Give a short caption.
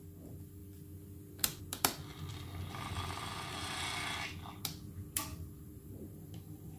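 HO-scale model steam locomotive rolling along the layout's track, its wheels clicking irregularly over rail joints and turnouts.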